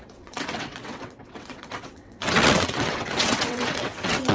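Plastic vacuum storage bag crinkling while its zip seal clicks shut under pressing fingers. The crinkling grows loud about halfway through.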